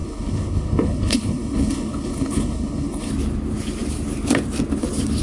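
Paper sticker sheets being handled and shuffled over a desk: light paper rustling with a few soft taps and clicks, the sharpest about four seconds in.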